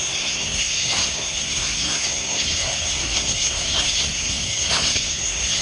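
Steady chorus of night insects, a continuous high-pitched trilling, with a few soft footsteps in grass.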